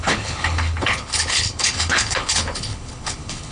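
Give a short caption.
Irregular light metallic clicks and clinks of hands and tools working on a bicycle in a repair stand, over a faint low steady hum.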